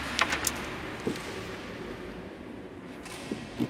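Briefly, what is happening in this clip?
Carrom striker flicked across a carrom board, clacking against the coins.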